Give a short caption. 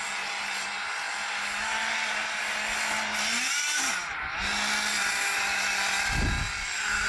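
Radio-controlled off-road buggy's small engine whining at high revs, its pitch rising and falling as it accelerates and eases off around the dirt track.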